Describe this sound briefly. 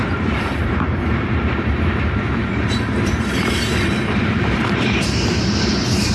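Slow-moving freight train of autorack and tank cars rolling past: a steady rumble of steel wheels on the rails, with a few sharp clicks as the wheels pass over the rail joints.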